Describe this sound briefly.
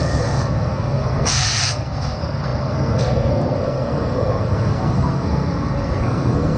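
CNC router machining centre running with a steady hum.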